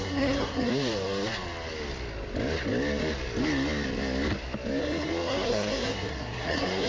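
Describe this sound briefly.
KTM 300 two-stroke single-cylinder dirt bike engine under way, revving up and down over and over with throttle and gear changes.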